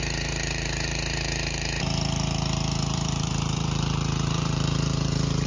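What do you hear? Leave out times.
Small engine-driven water pump running steadily while it pumps the pool dry.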